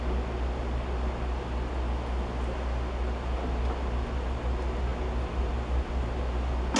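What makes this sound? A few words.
workshop ambience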